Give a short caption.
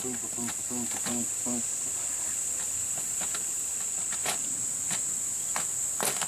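Steady high-pitched drone of an insect chorus.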